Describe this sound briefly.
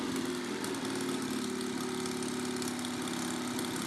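Citroën 2CV air-cooled flat-twin engine on a scrap-built motorcycle, cold-started with a shot of starting fluid.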